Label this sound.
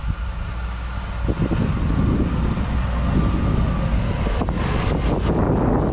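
SUV engine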